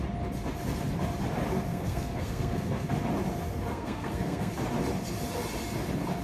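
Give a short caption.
Japanese level-crossing warning bell dinging in a steady repeating rhythm.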